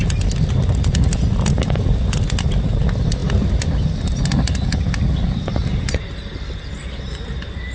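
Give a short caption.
Small fire of dry grass and twigs catching and burning.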